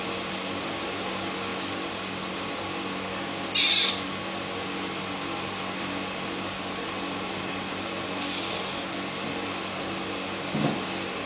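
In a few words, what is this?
hum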